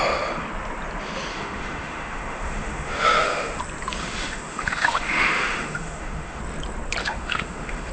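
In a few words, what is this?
paddling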